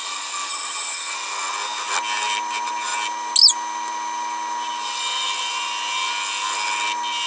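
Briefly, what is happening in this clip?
Bowl gouge cutting the outside of a spinning wet-wood bowl blank on a lathe: a continuous scraping, shearing hiss as the wood peels off in long shavings, over the lathe's steady whine.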